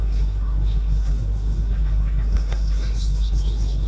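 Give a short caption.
Small birds chirping and trilling all through, short, rising-and-falling notes with a few rapid trills, over a steady low electrical hum.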